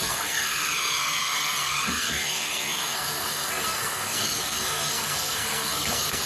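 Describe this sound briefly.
Vacuum cleaner running, its hose nozzle sucking crumbs and debris out of a dismantled toaster's chassis and element frame: a steady rushing hiss of air.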